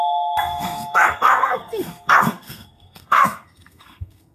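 Two-tone doorbell chime, a higher note then a lower one, fading away. A Pomeranian barks five or six times in answer to the doorbell.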